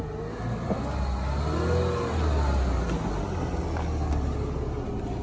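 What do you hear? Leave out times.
Lada Niva engine revving under load after the clutch is let out.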